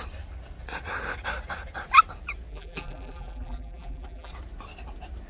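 Dogs panting in short breathy bursts, with one short high-pitched whimper about one and a half seconds in.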